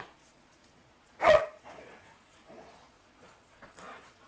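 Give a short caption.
Dogs barking while they wrestle in rough play: short, sharp barks come at irregular intervals, often two or three in quick succession, with quieter sounds in between.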